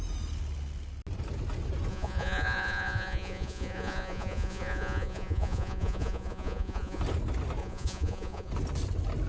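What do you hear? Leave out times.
Truck engine running steadily, heard from inside the cab as a deep, even drone.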